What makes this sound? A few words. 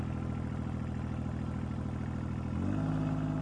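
tractor engine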